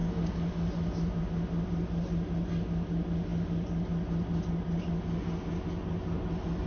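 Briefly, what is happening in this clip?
Mercedes-Benz Citaro C2 Hybrid city bus's diesel engine idling at a standstill: a steady low hum with an even, regular pulse.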